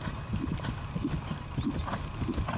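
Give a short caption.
Hoofbeats of a ridden horse on grass turf.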